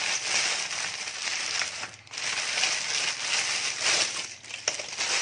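Clear plastic packaging bag crinkling and rustling as hands unwrap and pull items out of it. There is a brief lull about two seconds in, and the sound dies down near the end.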